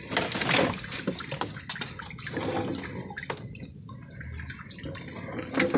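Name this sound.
dripping water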